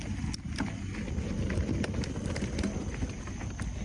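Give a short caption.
Mountain bike being ridden on a dirt trail: steady wind rumble on the microphone and tyre noise.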